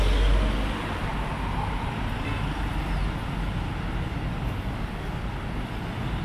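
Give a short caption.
Street traffic going by: a steady wash of passing cars and other road vehicles.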